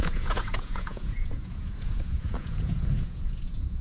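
Insects calling steadily in a high, even two-toned drone, with a few sharp clicks in the first second or so.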